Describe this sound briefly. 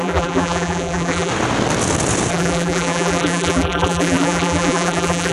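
Wind rushing over the microphone at riding speed on a BMW S1000XR motorcycle, with the bike's inline-four engine running faintly underneath.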